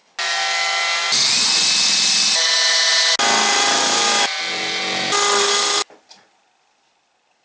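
Cordless drill with a 5 mm masonry bit drilling fixing holes into a plastered solid brick wall. The motor whine shifts in pitch and loudness several times as the bit bites, and the drilling stops about five and a half seconds in.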